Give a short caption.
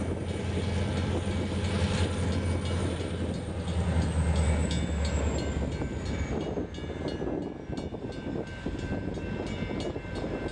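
Two diesel-electric locomotives, LSRC 1169 and 2003, running as they move past with a steady deep engine rumble and a thin high whine.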